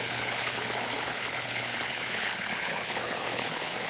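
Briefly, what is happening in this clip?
Spray Tech premix spray-up gun spraying a cement premix: a steady hiss of compressed air and spray, with a steady low machine hum beneath it.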